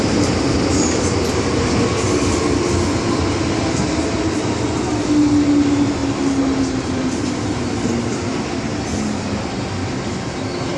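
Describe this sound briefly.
MTR M-Train electric multiple unit running through a tunnel, heard from inside the passenger car: a steady rumble of wheels on rail.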